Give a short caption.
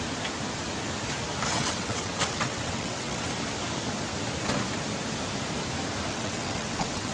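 Steady rushing noise of a fast floodwater torrent, with a few brief faint knocks.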